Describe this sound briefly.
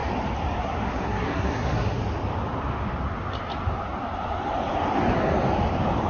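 Motor vehicle running with a broad rush of road and wind noise.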